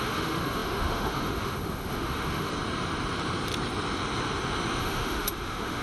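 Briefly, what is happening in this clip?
Bratwurst sausages and onions cooking in beer in a pan over a gas camping stove: a steady sizzling and bubbling over the hiss of the burner, changing abruptly a few times.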